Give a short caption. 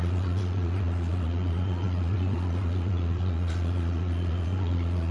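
Steady low hum in a small room, with a few faint small clicks.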